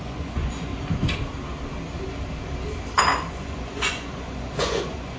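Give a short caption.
Kitchenware clinking and knocking a handful of times, scattered short strokes over a low steady background.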